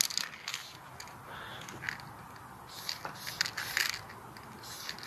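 Aerosol spray-paint can: a spray of paint cuts off right at the start, followed by a few short, faint spurts of spray over a quiet background.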